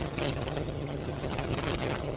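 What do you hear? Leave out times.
Four-wheel-drive vehicle driving over a rough dirt trail, heard from inside the cab: the engine runs steadily under tyre and gravel noise, with frequent knocks and rattles as it bumps over rocks.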